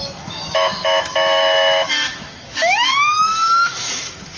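Emergency vehicle horn giving two short blasts and one longer blast about a second in, then a siren winding up in a rising wail that holds high for about a second.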